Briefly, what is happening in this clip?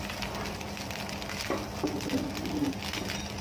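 Rice stir-frying in a frying pan with a low sizzle, turned over by a wooden spatula that scrapes and knocks against the pan at irregular moments.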